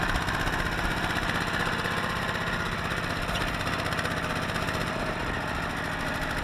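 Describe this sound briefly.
Kubota walking tractor's single-cylinder diesel engine knocking steadily under load as it pulls a trailer of rice sacks.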